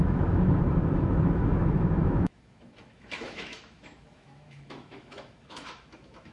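Steady road and engine noise heard from inside a car cabin at highway speed, which cuts off suddenly about two seconds in. A hotel room door follows: a few sharp clicks and knocks from its keycard lock and handle as it is opened.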